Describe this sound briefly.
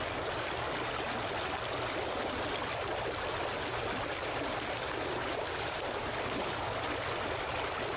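Steady wash of water at the edge of a dock, an even rushing hiss with no pauses, and a faint low hum beneath it.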